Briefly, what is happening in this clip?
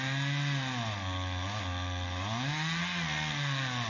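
Two petrol chainsaws running at once, cutting into a log from opposite ends. Their engine pitch keeps rising and falling as they bog down under load, because the chains are blunt.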